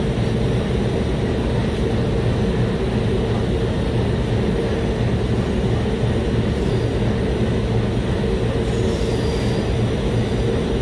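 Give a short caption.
Indian Railways passenger coaches rolling past a platform as the express pulls in, with a steady rumble of wheels on rail.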